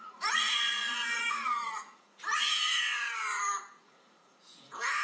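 Young orange tabby cat giving long, drawn-out meows: three in a row, each about a second and a half, rising in pitch at the start and falling away at the end.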